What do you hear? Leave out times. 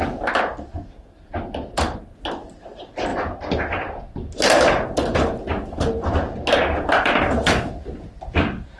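Table football play: irregular sharp knocks and clacks of the ball struck by the figures and of the rods knocking against the table.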